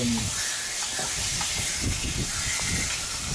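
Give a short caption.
Hot fat sizzling steadily in a frying pan on a gas burner, with a few light clicks.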